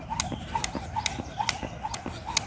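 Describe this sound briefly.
Jump rope skipping on asphalt.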